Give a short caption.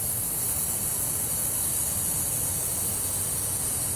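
Steady hiss of compressed air from a gravity-feed airbrush spraying fine silver paint, running without a break over a low steady rumble.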